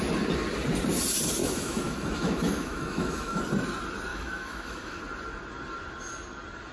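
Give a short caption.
New York City Subway train running past on the open-cut tracks.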